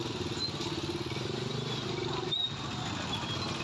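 A motorbike engine running close by, its pulsing low note cutting off about two and a half seconds in, over steady background noise.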